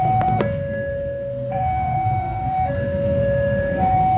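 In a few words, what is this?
level crossing alarm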